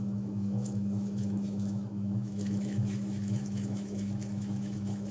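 Wet squishing and patting of minced beef and pork being rolled into meatballs between the hands, with many small sticky clicks, over a loud steady low hum.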